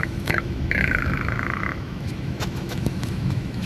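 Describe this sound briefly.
An animal calling at night.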